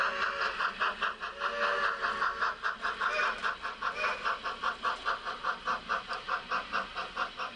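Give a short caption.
Sound-equipped model of Yosemite Valley Railway 1922 Baldwin 2-6-0 #29 chuffing.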